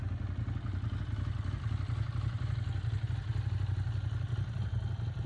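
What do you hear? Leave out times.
Ducati Monster 821's 821 cc L-twin engine idling on its standard exhaust, with a lumpy, steady note.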